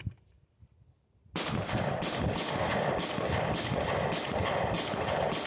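Franchi Affinity 3 12-gauge semi-automatic shotgun fired rapidly, shot after shot at about three a second, starting suddenly about a second in.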